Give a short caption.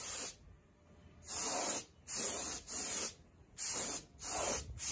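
A compressed-air spray gun with a gravity-feed cup hisses in short bursts, one after another, as its trigger is pulled and released to spray basecoat paint onto a motorcycle fuel tank. There are a couple of longer pauses between runs of bursts.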